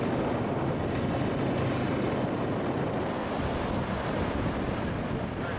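Steady rush of wind over the microphone while riding in an open side-by-side UTV, mixed with breaking surf.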